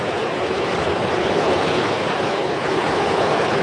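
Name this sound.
ambient noise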